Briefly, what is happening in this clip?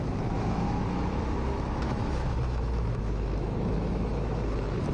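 Sodikart RT8 rental kart's engine running hard at racing speed, its pitch rising and falling again and again as it accelerates and backs off, heard from a camera mounted on the kart body with a heavy low rumble.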